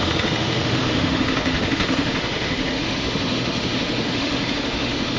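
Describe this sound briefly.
Drill press running, its bit cutting into the metal housing of a 1960s Duncan Duplex parking meter.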